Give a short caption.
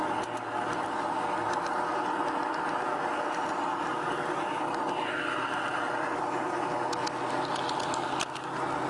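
G-scale model train running along garden railroad track.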